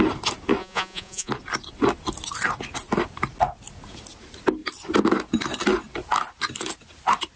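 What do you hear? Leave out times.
A block of chalk coated in wet Cambrian clay paste being bitten and chewed close to the microphone: a continuous run of crisp crunches mixed with wet, sticky mouth sounds.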